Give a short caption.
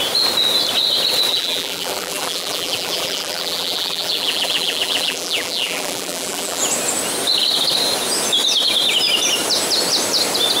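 Woodland birds chirping and trilling, quiet and scattered, over a steady faint high hiss.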